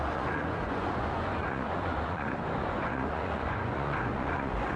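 Diesel engines of parked heavy trucks idling: a steady, loud mechanical noise with a low hum underneath.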